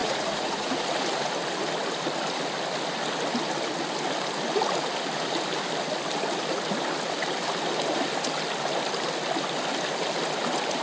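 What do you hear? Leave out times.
Creek water flowing steadily.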